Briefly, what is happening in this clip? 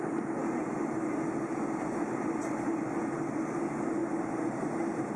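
Steady cabin noise inside a Boeing 747-400 in cruise flight: the drone of its Rolls-Royce RB211 turbofans and rushing airflow, a constant low hum over an even rushing noise.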